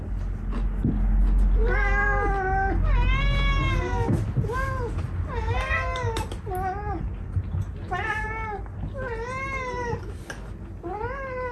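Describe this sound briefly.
Domestic cat meowing over and over, about nine rising-and-falling meows in quick succession: a cat begging for food at the table.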